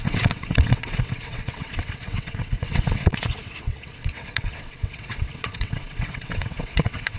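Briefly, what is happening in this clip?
Mountain bike riding over a dirt trail: irregular rattles and knocks from the bumps over a steady low rumble.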